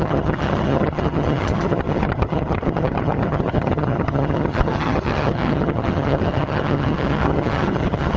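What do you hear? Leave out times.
Wind buffeting the microphone over the steady road noise of a moving vehicle, loud and unbroken throughout.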